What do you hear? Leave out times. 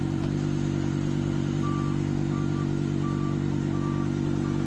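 Trackless MT6 tractor engine running steadily at high revs while it blows snow.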